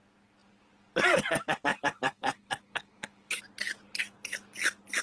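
A man laughing: a quick run of short 'ha' bursts, about four or five a second, starting about a second in and growing quieter toward the end.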